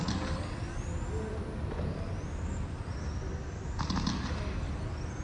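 Electric 1/10-scale RC race cars running on a carpet track: the high whine of their motors rises in pitch several times as they accelerate, over a steady low hum of the hall. Brief rattling bursts come near the start and about four seconds in.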